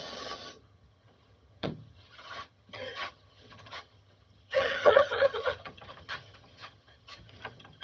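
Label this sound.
woman crying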